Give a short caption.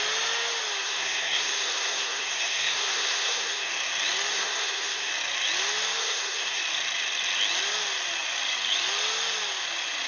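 Hand-held electric drill boring into a steel plate held in a vise.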